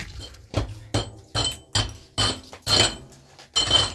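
Repeated sharp metallic strikes, starting about half a second in and coming roughly twice a second, each ringing briefly.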